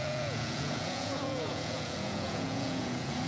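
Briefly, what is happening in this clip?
Several demolition-derby pickup trucks' engines running and revving together, their pitch rising and falling as the trucks drive and ram each other.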